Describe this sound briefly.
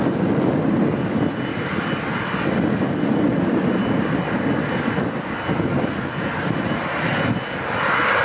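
Boeing 777-200ER's twin GE90 turbofans running at taxi power as the airliner rolls slowly by, a steady jet rumble and hiss.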